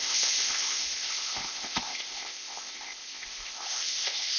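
Walleye fillets sizzling in butter on a hot Blackstone flat-top griddle as they are laid down with tongs. The sizzle swells just after the start and again near the end as each fillet hits the griddle.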